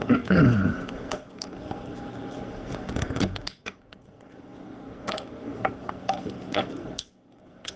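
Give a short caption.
Small neodymium disc magnets and steel balls clicking against each other and against 3D-printed plastic arm connectors as they are handled, fitted and checked for polarity: about a dozen sharp, separate clicks.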